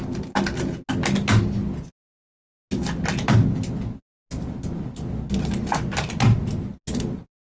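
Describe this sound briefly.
Trading cards being handled and cased on a table: rustling and light knocks.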